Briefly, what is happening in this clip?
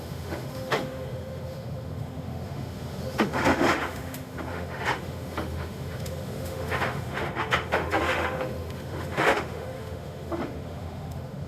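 Hyundai crawler excavator's diesel engine running steadily under working load.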